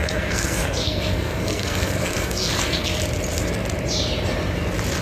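Dry, gritty soil trickling through fingers and landing on a heap of loose dirt, in several short pours over a steady low background hum.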